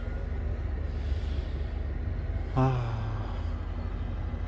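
Steady low rumble outdoors, with a breathy hiss and then a man's short wordless vocal sound about three seconds in.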